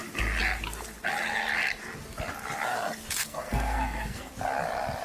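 An animal calling over and over, in short bursts of about half a second, roughly one a second.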